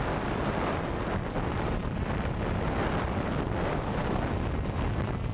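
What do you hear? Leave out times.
Steady rushing noise of wind buffeting the camera microphone, heaviest in the low end with a low hum under it.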